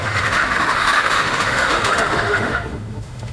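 A mobile whiteboard being wheeled across the floor, its casters rolling with a steady noise for about three seconds.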